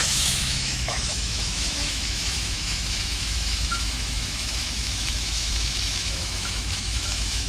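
A thick piece of snook frying in hot oil in a wok, a steady sizzle, with a short knock right at the start.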